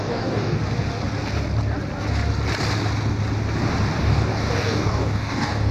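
Waves of the Bosporus surging and breaking against the rocky shore: a steady wash of surf, with heavier splashes about three seconds in and again near the end.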